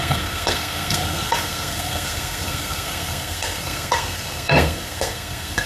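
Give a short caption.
Water boiling in a saucepan on a gas stove, with scattered clicks and knocks as chopped onion, garlic, green chillies and leaves are scraped off a plate into the pot.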